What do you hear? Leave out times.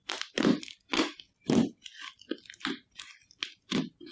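Fluffy slime mixed with glitter and makeup being squeezed and kneaded by hand.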